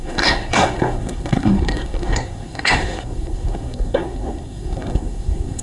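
Sharp metal clinks as the lid of a stainless-steel pressure cooker is handled for opening, three loud ones in the first three seconds, then a few light taps. The cooker has had its steam let out and is ready to open.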